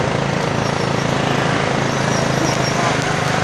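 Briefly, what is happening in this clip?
Steady hum of a vehicle's engine with road noise, heard from aboard an open-sided vehicle driving along a city street.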